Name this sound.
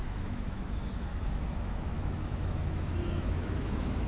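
road traffic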